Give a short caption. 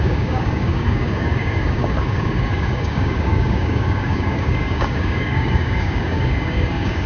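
Steady outdoor city ambience on a rooftop: a constant low rumble with an even hiss over it, and faint voices of people nearby.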